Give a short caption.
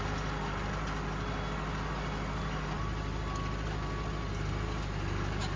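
Tractor engine running steadily under way, heard from inside the cab, its low tone and loudness shifting a few times.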